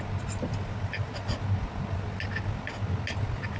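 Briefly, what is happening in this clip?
Knife and fork clinking and scraping against a plate while cutting soft egg-soaked bread: scattered faint clicks.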